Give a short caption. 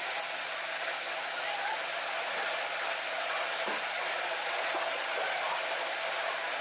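Steady hiss, even and unbroken.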